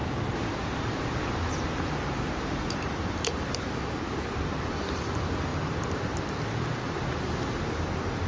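Steady outdoor background rumble, strongest in the low range and like distant road traffic, with a few faint, short high ticks about three seconds in.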